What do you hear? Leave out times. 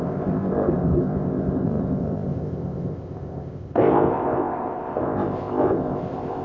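Two claps of thunder.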